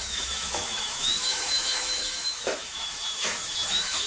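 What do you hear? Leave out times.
Toy radio-control car's small electric motor whining and its wheels scraping over a wooden floor. The high whine dips in pitch and comes back up.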